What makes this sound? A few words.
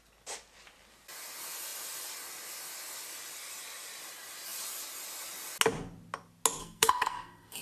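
metal parts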